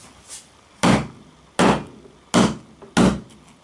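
A screwdriver struck down four times onto a Sony Ericsson Xperia Active smartphone lying on a wooden workbench: four sharp knocks, about three quarters of a second apart, that leave the phone undamaged.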